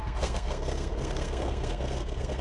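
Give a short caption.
Riding noise picked up by a bicycle-mounted camera: a steady low rumble of wind and road, with scattered small clicks and rattles as the bike rolls over rough pavement.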